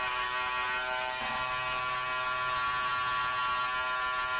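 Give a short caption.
Electric hair clippers running with a steady buzz while cutting line designs into short hair.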